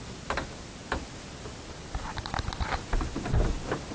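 Two faint clicks from a Tata Nano's dome light switch being toggled, then a run of small rattling clicks and a dull knock near the end from the inside door handle being worked.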